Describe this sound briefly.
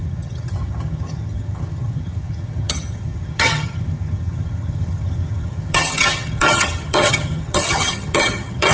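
Steel ladle stirring a simmering vegetable curry in a pan.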